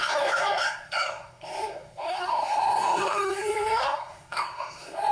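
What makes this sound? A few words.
laughter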